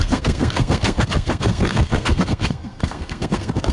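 A cat's fur rubbing and brushing over the live-cam's microphone: a loud, rapid crackling and scraping, many crackles a second, that thins out and stops near the end.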